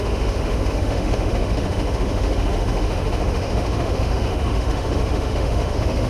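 Tractor diesel engine running steadily under load, driving a water pump through its PTO shaft.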